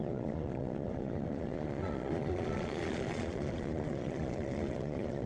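Ocean surf on a rocky shore: a steady rush of water, with a wave surging and hissing about halfway through.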